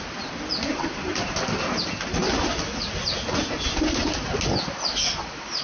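Domestic pigeons' wings flapping in irregular flurries, the loudest about two and a half seconds in and another near four seconds.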